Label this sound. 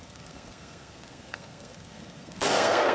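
rifle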